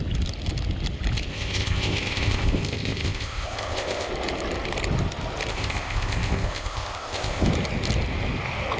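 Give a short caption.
Wind buffeting the microphone with a steady low rumble, over sea water washing and lapping among shoreline rocks, the wash swelling now and then.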